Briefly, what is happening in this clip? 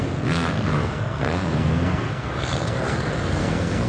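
Motocross dirt bikes racing, their engines revving up and down again and again as they accelerate and back off.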